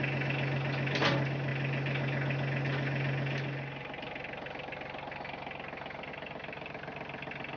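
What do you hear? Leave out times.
Compact tractor engine running steadily.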